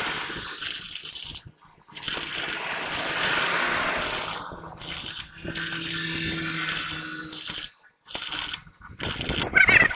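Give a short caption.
Stop-start metalwork on a truck axle casing being repaired for holes: bursts of crackling and scraping, broken by many abrupt short gaps.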